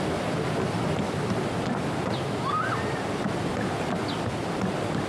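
Steady rush of river water from the waterfall, with scattered sharp clicks and knocks over it and a short rising-then-falling chirp about two and a half seconds in.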